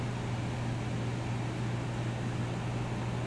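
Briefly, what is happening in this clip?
A steady low hum with a soft hiss behind it, unchanging throughout: background room or equipment noise.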